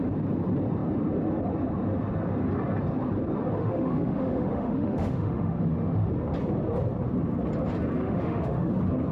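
Funicular car running along its rails: a steady rumble, with a few faint clicks in the second half.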